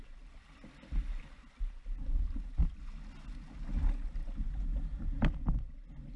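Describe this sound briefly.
Wind buffeting a camera microphone, a low rumble that rises and falls, with a few sharp knocks.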